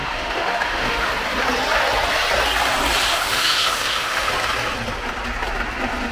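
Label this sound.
model train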